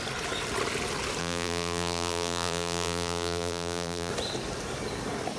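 Water running steadily into a garden pond, a continuous trickling pour.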